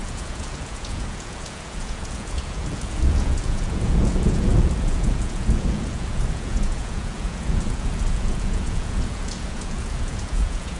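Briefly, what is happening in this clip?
Steady rain falling throughout, with thunder.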